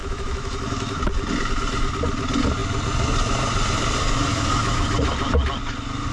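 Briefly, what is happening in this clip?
Motorcycle engine running on a ride, under heavy wind buffeting on the microphone, with a few sharp knocks scattered through.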